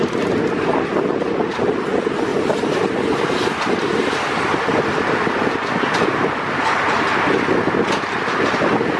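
Rail track-laying machine running: a loud, steady mechanical din, with a few sharp knocks scattered through it.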